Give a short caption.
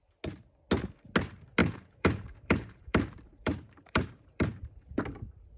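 Hammer striking stone.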